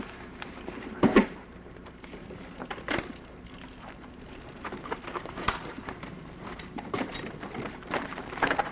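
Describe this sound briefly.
1985-era mountain bikes rattling down a rocky, rooty trail: tyres crunching over stones and roots, with a string of sharp knocks and clanks from the bikes.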